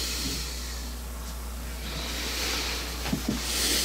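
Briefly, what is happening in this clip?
Two slow, hissy breaths close to the microphone.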